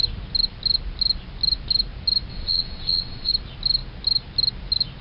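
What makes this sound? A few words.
cricket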